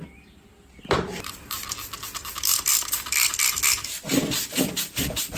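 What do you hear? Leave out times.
Bursts of rapid scrubbing and rubbing on the soapy plastic body panels of a Smith Corona Silent typewriter, with quieter rubbing between the bursts and a few sharp knocks.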